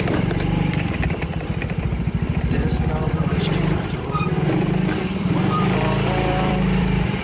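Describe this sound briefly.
Motorcycle engine running at low speed with a rapid pulsing beat, rising and easing off a few times with the throttle.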